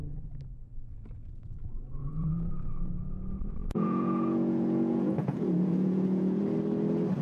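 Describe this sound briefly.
Competition car's engine heard from inside the car, accelerating hard and shifting up through the gears, the note climbing and dropping with each change.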